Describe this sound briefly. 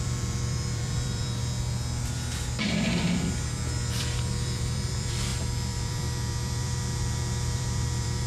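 Steady electric hum and buzz of a Clausing-Colchester 13 x 36 engine lathe running.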